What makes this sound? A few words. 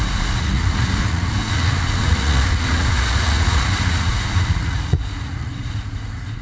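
car engine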